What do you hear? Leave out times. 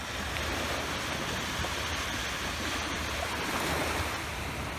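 Small sea waves washing against a rocky shore, with wind rumbling on the microphone.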